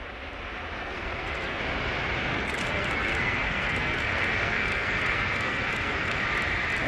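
Tokaido Shinkansen bullet train passing at high speed. A rushing noise builds over the first two seconds, then holds steady with a high whine that sinks slightly in pitch near the end.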